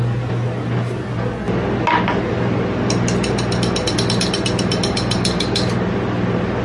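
A single metal clank, as of a steel spatula set down on the metal cold plate, then a quick run of clicks, about ten a second for nearly three seconds, as metal tongs are snapped open and shut. A steady low hum runs underneath.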